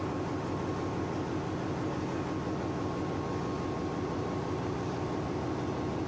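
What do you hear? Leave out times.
Loud, steady ship's engine-room noise from running diesel machinery.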